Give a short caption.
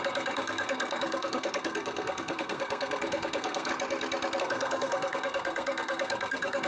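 1959 Gravely Model L's single-cylinder engine running steadily while pulling gang reel mowers, with a rapid exhaust beat.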